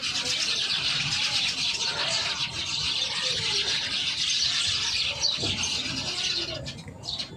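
A dense chorus of many birds chirping together in the trees: a continuous high chatter that thins out briefly near the end.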